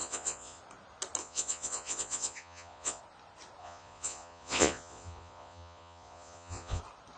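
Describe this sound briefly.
Fingertips tapping on an ASUS laptop's screen and casing: light, irregular clicks.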